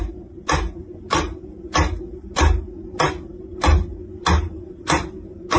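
Mechanical pendulum metronome ticking steadily, ten sharp ticks at about one and a half a second.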